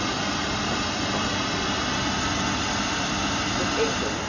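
Steady hiss of background noise, with a faint click about four seconds in.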